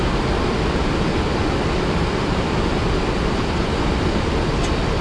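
Steady rush of airflow and engine noise heard inside the flight deck of a Boeing 737-800 in flight.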